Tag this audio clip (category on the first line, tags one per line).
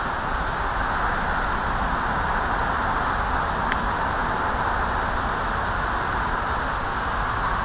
Soundscapes > Nature
raspberry-pi
nature
phenological-recording
soundscape
meadow
natural-soundscape
field-recording
alice-holt-forest